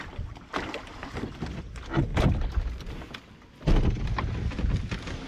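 Knocks and thunks of a canoe being handled and hoisted onto a portager's shoulders, with heavy low handling noise from about three and a half seconds in.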